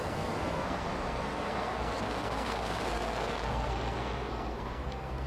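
A vehicle passing by: road noise swells to a peak about halfway through and eases off, over a steady low rumble.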